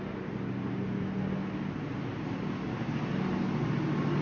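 A steady low mechanical hum with a rushing noise over it, slowly growing louder.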